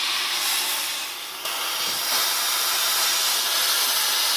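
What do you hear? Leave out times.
Plasma cutter cutting through a car's steel shock tower.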